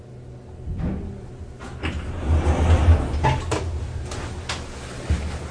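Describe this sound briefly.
1973 Kone Asea Graham traction elevator arriving at a floor.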